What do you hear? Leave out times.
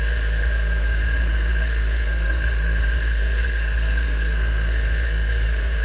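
Radical race car's engine idling steadily in neutral, heard from the cockpit, with a steady high-pitched whine running alongside the idle.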